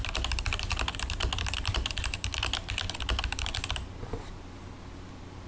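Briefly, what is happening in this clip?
Fast typing on an RK61 mechanical keyboard with Gateron Yellow linear switches: a dense, continuous clatter of keystrokes.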